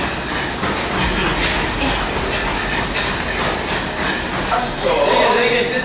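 Manual curved treadmill rumbling and clattering under a runner, with voices shouting over it near the end.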